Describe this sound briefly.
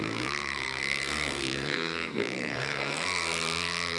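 Several pit bike engines racing, revving up and down as the riders accelerate and back off through the turns.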